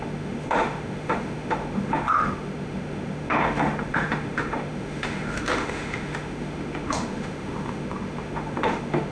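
Light, irregular clicks and taps of small plastic toy pieces being picked up and set down on a plastic SpongeBob toy. They come thickly in the first half and thin out toward the end.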